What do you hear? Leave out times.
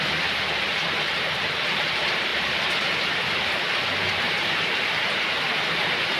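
Heavy rain pouring steadily onto wet ground and standing water, a dense, even hiss.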